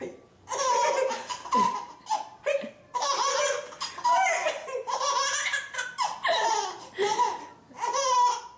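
High-pitched laughter in a run of bursts about a second long with short breaks between them.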